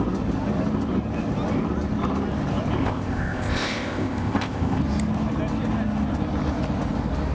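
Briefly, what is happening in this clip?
A car engine running with a steady low drone.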